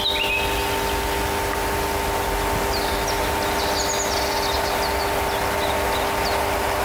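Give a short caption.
Small birds chirping and twittering in scattered bursts.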